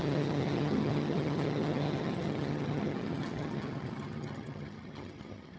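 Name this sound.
train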